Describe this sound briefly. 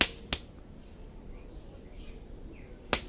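Hair cracking during a head massage: locks of hair gripped and tugged sharply against the scalp, each tug giving a sharp crack.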